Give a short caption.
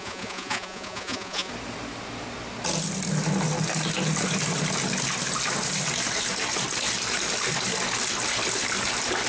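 Liquid precast modifier poured from a plastic jug into a bucket.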